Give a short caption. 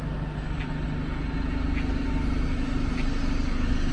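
Road traffic.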